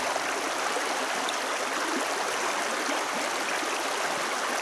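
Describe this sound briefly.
Shallow stream rushing over a stony riffle, a steady loud wash of water.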